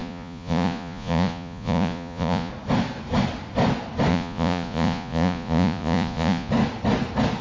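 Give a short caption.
Steam locomotive exhaust chuffing.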